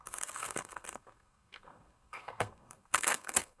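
A packet of electric guitar strings being opened by hand. The packaging rustles for about a second, goes quiet briefly, then crinkles in a run of sharp crackles near the end.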